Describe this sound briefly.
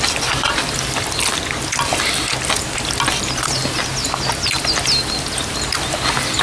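Close-miked eating.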